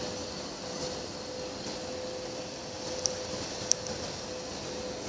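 Airliner cabin noise during the descent: the steady rush of engines and airflow heard from a window seat, with a constant hum under it. A couple of small sharp ticks come about three and a half seconds in.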